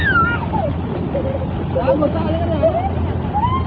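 Water gushing steadily from a tubewell pipe into a concrete tank, with voices calling out and exclaiming in gliding tones over it.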